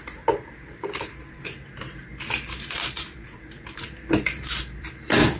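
A plastic LED lamp base and its acrylic diamond-painting panel being handled: scattered light taps and scrapes, a short rustle about halfway, then a sharp click near the end as the panel is pushed into the slot of the base.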